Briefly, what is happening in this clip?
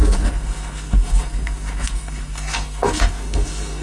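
Tarot cards being handled and laid down on a cloth-covered table: a few short taps and slides.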